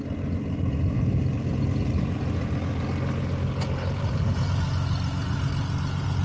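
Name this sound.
car engine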